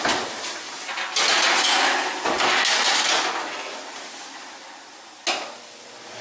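Kitchen clatter of an oven door and a metal baking tray being handled: a run of knocks and scrapes, with a sharp clack about five and a half seconds in.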